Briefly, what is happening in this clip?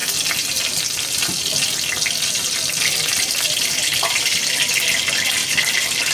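Hot oil sizzling in a wok with a bay leaf frying in it.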